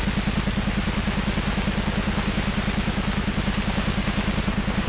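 A steady, low rhythmic putter, about nine beats a second, holding unchanged throughout.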